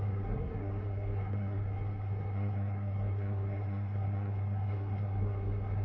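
Home-brewery pumps running with a steady electric hum during the sparge through a HERMS coil. The brewer says they aren't pumping very well and suspects a bit of air in the system.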